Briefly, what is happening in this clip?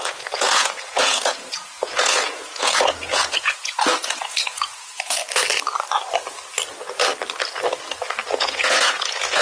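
Strawberry tanghulu being chewed close to the microphone: the hard glassy sugar shell on large King's Berry strawberries cracking and crunching between the teeth in rapid, crisp crackles.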